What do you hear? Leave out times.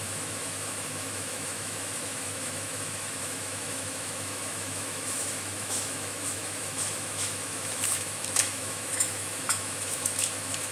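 Steady low machine hum, like a running fan or appliance, with a few light clicks and knocks.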